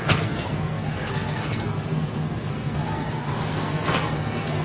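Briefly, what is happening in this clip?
Flatbread bakery machinery running: a steady mechanical hum with about four sharp metallic clacks.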